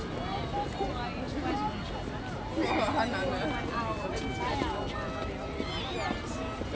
This is the first time I have ever heard a busker on The Blue Bridge. A violinist. Also, bird sounds and many tourists. A hand held recording on a Zoom H2n with no wind shield.
London, UK, 14 June 2017